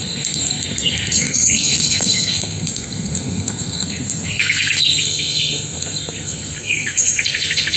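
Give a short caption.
Wild songbirds singing and calling, a busy run of short chirps and trills coming and going.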